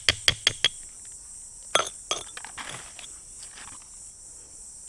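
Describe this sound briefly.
A small metal chisel tapping rapidly on a blue crystal in rock, making quick sharp clinks in four short runs with pauses and a few faint scrapes between. A steady high insect chirr runs underneath.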